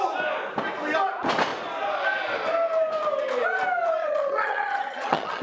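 Pro wrestling ring impacts: sharp slams and thuds on the canvas, the loudest nearly one and a half seconds in and two more near the end, under drawn-out shouting voices.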